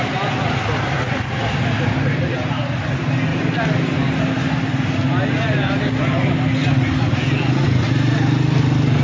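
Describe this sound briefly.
Busy street traffic of motorcycles and auto-rickshaws, their engines running in a steady drone under the chatter of passing people.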